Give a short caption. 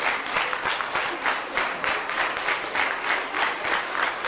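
Large audience applauding with dense, steady clapping.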